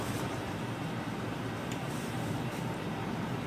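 Steady low hum and hiss of room background noise, with no distinct events.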